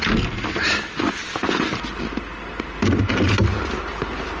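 Metal cab door of a Hitachi ZW40 wheel loader shutting with a sharp clunk, a few light knocks, then a cluster of clunks about three seconds in as the rear engine hood's latch is worked and the hood is lifted.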